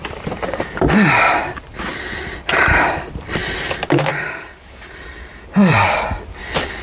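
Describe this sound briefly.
A woman's voice making about six short sounds without clear words, each falling in pitch.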